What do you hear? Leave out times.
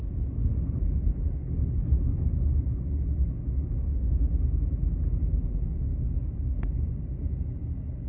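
Steady low rumble of riding in a moving vehicle along a street, swelling and easing slightly.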